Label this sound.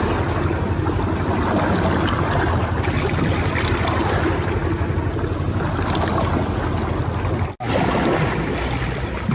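waves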